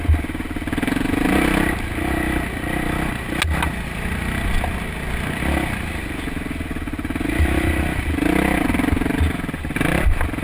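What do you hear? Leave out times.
Yamaha YZ426F four-stroke single-cylinder dirt bike engine being revved up and backed off over and over while riding a rough trail, with a few sharp knocks.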